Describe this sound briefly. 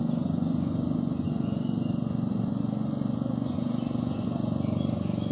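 Petrol lawn mower's small engine running steadily under load as it cuts grass.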